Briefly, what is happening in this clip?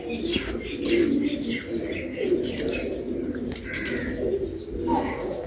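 Domestic pigeons cooing, a faint, low rolling murmur that keeps going.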